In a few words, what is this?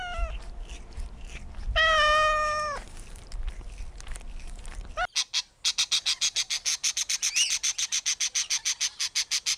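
cat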